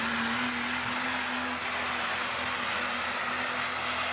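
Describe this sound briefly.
Super stock diesel Dodge Ram four-wheel-drive pickup pulling a weight-transfer sled at full throttle: its diesel engine runs loud and steady under heavy load.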